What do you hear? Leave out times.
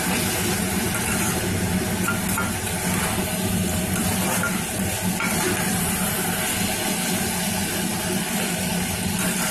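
Long metal spatula stirring and scraping soft-cooked vegetables and greens in a metal kadai, with the mix sizzling as it is fried down.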